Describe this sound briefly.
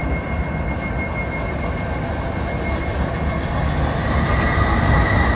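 Norfolk Southern diesel locomotives running slowly past.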